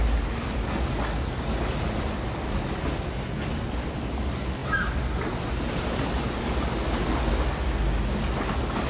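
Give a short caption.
Wind rumbling on the microphone over a steady wash of choppy water.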